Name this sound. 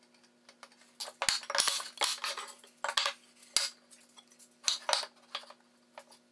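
mitre saw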